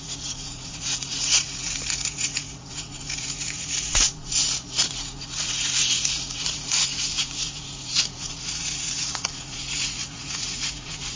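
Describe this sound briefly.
Dry floral foam bars crushed and crumbled in a gloved hand: crisp, irregular crunching and crackling.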